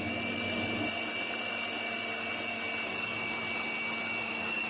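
Electric food processor motor running at constant speed with a steady whine, its blade chopping frozen banana chunks.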